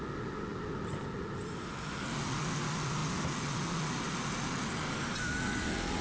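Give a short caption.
Wood-Mizer LT35 band sawmill running, its band blade cutting slowly through hard, dry chestnut oak with a steady whine over the engine.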